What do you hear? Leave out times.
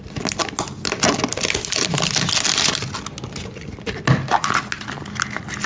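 Fingers picking at and tearing off the thin printed plastic wrapper of a toy surprise egg.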